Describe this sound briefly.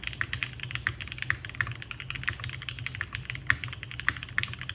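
Typing on a Geonworks F1-8X mechanical keyboard with lubed and filmed Alpaca v2 linear switches on an O-ring-mounted aluminium plate, under GMK keycaps. A few scattered clicks come first.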